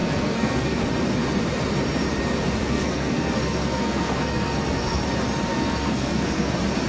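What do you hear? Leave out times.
Steady drone of an HC-130 tanker's turboprop engines and rushing air, heard from inside the aircraft, with a few faint steady whines on top.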